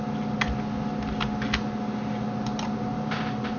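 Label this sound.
computer keyboard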